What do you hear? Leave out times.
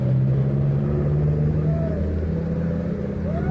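Street traffic.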